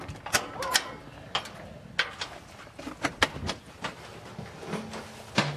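A storm door being unlatched and opened: the latch handle clicks and the door knocks and rattles in a run of sharp clicks, followed by footsteps coming in over the threshold.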